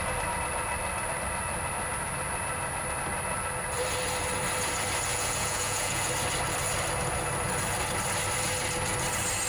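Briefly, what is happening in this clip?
Small metal lathe switched on and running steadily, its motor and gear train giving a constant whine with several fixed tones.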